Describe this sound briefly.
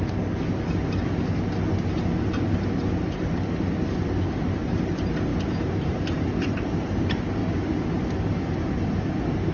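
Steady low background rumble, like running traffic or an engine nearby.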